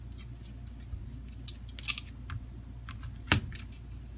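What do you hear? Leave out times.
Scattered small clicks and taps of plastic and metal smartphone parts being handled, the phone's frame and flex-cable connectors pressed and moved on a silicone mat, over a steady low hum.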